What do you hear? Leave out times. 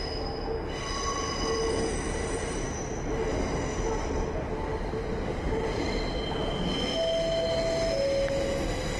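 LMS Princess Royal class 4-6-2 steam locomotive 6201 Princess Elizabeth drawing slowly into the station with its train.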